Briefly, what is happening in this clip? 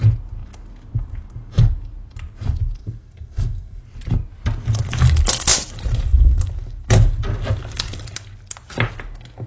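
Hands squeezing, pressing and folding a thick glossy pearl slime, giving irregular sticky crackles, pops and squelches.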